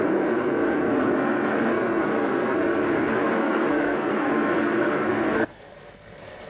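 Hydroelectric turbines and generators running, a loud, steady rushing noise. It cuts off suddenly about five and a half seconds in, leaving a faint hum with a few steady tones.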